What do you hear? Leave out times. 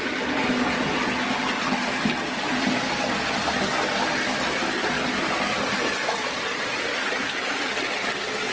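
Bathtub tap running hard, water pouring into a partly filled tub with a steady rushing splash.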